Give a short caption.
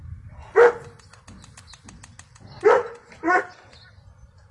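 Dogs barking: about a dozen single barks with irregular gaps.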